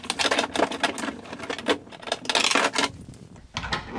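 Quick clicking and rattling of the old tailgate wiring harness, its plastic connectors and clips knocking against the sheet-metal tailgate as it is pulled out through the opening. The rattling dies down about three seconds in.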